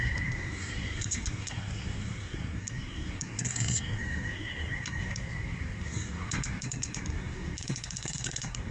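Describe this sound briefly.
Elevation turret of a Discovery ED 4-16x50 SF rifle scope being turned by hand, its detents clicking. A few single clicks come first.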